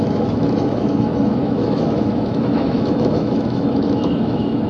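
Mini crane hoist driven by a 3 hp electric motor, running steadily as it winds its cable and lifts a loaded tub.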